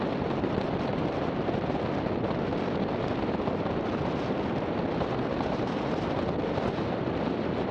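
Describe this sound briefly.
Train running along the rails, heard from aboard.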